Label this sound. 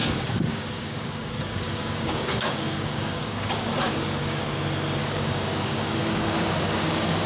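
mini excavator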